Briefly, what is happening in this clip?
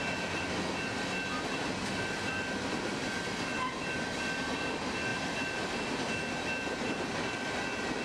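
Empty coal cars of a long freight train rolling past at speed: a steady rumble and clatter of wheels on rail.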